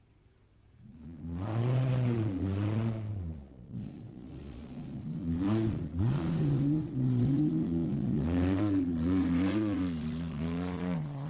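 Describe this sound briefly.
Off-road race buggy's engine revving hard, its pitch climbing and dropping again and again as the throttle is blipped and held.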